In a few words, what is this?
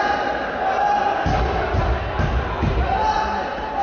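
ball bounce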